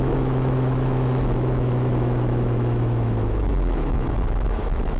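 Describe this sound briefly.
Exhaust note of a Jeep Wrangler JKU's 3.6 L Pentastar V6 through an aFe 3-inch cat-back exhaust.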